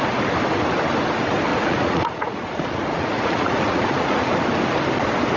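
Steady rush of river water below a waterfall, with one sharp click a little over one and a half seconds in.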